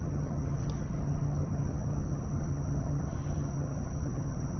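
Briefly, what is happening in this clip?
Crickets trilling in one steady high tone over a low, steady outdoor rumble.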